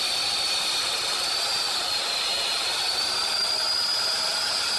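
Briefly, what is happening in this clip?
Y-IKING wall chaser (wall grooving machine) running under load with its five diamond blades cutting a groove into a plaster and brick wall. The blades grind through the masonry under a loud, steady high whine that slowly climbs in pitch.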